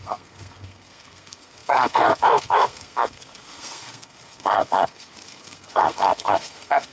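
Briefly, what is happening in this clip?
White domestic waterfowl calling in runs of short, rapid calls, several bursts of about three to eight calls each with pauses between.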